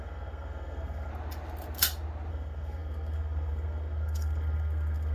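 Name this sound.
tin can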